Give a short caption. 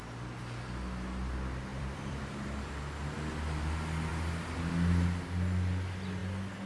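Steady city traffic noise.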